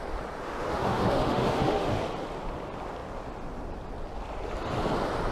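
Small sea waves breaking and washing up a pebbly sand shore, swelling twice: about half a second in and again near the end.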